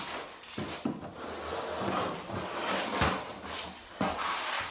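A sheet of Mapeguard UM uncoupling membrane rustling and sliding as it is laid down and pressed into the mortar by hand, with several thumps.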